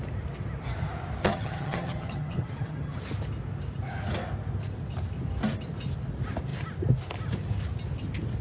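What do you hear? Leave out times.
Steady low wind rumble on the microphone with outdoor traffic noise, broken by a few faint, sharp knocks of strikes landing on the arms of a portable training dummy fixed to a lamp post.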